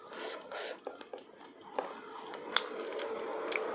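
Fingers pulling apart and peeling a sauce-coated cooked shrimp: soft wet squishes and a few sharp shell clicks. A steady low hum comes in about halfway through and keeps going.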